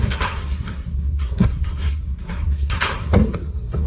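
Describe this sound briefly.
A spray hissing in long bursts.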